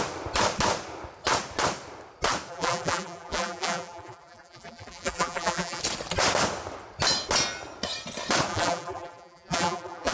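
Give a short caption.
Strings of rapid 9mm pistol shots from a Glock 17 Gen 5 fired in fast pairs and bursts, with short breaks between strings.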